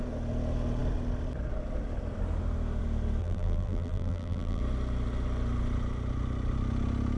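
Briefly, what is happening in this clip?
Motorcycle engine running on the road.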